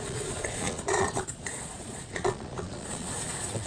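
Empty aluminium drink can being turned by hand on a tiled floor, giving a few short metallic knocks and scrapes against the tile, the loudest about a second in.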